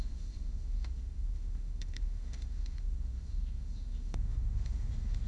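Steady low rumble of wind buffeting the camera microphone, with runs of short high chirps at the start and near the end and a few sharp clicks in between.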